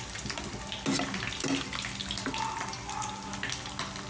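A ladle scooping boiled squash chunks out of a steel pot of cooking liquid: the liquid sloshing and stirring, with two sharp knocks of the ladle against the pot about a second in and again half a second later, plus a few lighter clicks.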